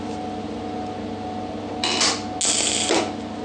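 TIG welder humming steadily, then two short crackling, hissing bursts of an arc being struck, about two and two and a half seconds in. The arc was struck with the shielding gas not turned on.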